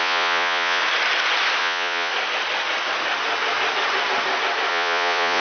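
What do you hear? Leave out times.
Lionel toy train running on its track close to the microphone: a steady rolling noise of wheels on the rails and the motor.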